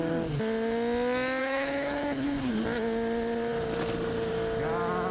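Honda Hornet 250's inline-four engine running under way. Its pitch climbs as the bike accelerates, then drops sharply about two seconds in at a gear change and holds steady afterwards.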